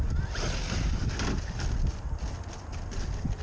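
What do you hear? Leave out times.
Wind buffeting the microphone.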